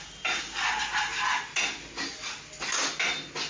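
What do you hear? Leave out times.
Steel ladle scraping and knocking against a nonstick kadhai as a spice masala is stirred while it cooks in oil.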